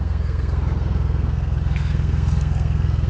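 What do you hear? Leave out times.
Tractor's diesel engine idling steadily close by: a low, even rumble with a fast regular beat.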